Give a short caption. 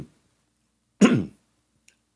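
A man clearing his throat with three short coughs, each falling in pitch.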